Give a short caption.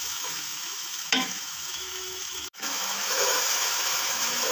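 Onion and spice masala sizzling as it fries down in oil with a little water, stirred and scraped around the pot with a wooden spatula.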